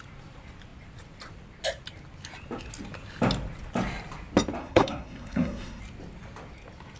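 Clinks and knocks of dishes and a drinking glass on a table during a meal: a single click about one and a half seconds in, then a cluster of louder knocks in the middle.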